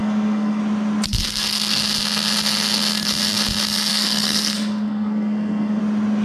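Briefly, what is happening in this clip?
Stick welding on steel.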